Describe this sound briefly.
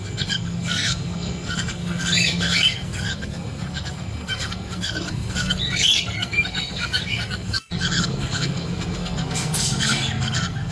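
Cockatiels calling and chattering in breeding condition, a run of short repeated chirps over a steady low hum.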